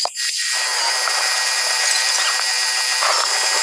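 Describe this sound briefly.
Multi-needle embroidery machine stitching, fast-forwarded so its needle run becomes a steady high buzz.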